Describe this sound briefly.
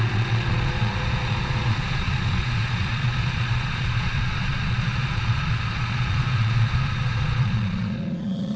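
Twin-turbo Ford Coyote V8 running at a steady pitch, heard from a camera on the car, with heavy wind and road noise.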